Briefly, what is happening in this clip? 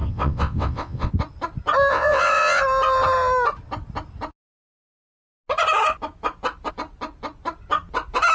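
Chickens clucking in rapid runs, with a rooster crowing among them.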